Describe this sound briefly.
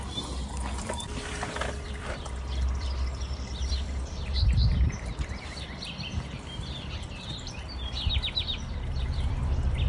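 Outdoor ambience.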